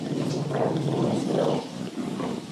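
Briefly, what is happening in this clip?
English bulldogs growling in play while tugging on a rope toy, a rough, continuous growl that surges and eases.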